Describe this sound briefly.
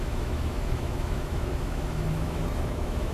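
Steady low outdoor background rumble.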